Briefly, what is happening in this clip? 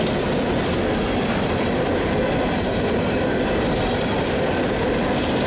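CSX GE diesel locomotives approach with a low engine rumble.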